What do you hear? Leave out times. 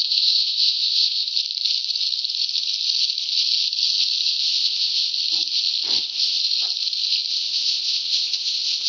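Chicken shashlik skewers sizzling in hot oil in a frying pan, a steady hiss, with a few faint knocks as more skewers are laid in.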